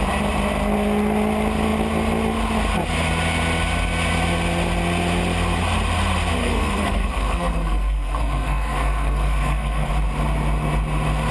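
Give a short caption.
Open-cockpit racing car's engine heard onboard at speed on a circuit, its note rising and falling several times as it accelerates through the gears and lifts for corners, over a constant rush of wind and road rumble.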